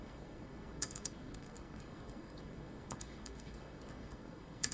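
Scattered keystrokes on a computer keyboard: a short run of clicks about half a second in, a few single taps after it, and another quick run near the end.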